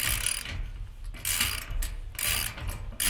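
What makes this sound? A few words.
ratchet wrench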